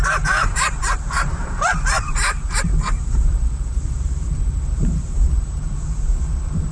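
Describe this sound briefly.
Steady low rumble of a car driving in city traffic, heard from a dashcam inside the cabin.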